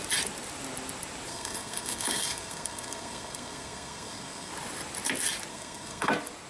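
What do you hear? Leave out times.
Kitchen knife slicing baby onions on a wooden cutting board: irregular sharp knocks of the blade through the onion onto the board, in small clusters with pauses between.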